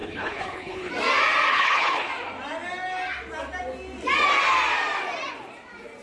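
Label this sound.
children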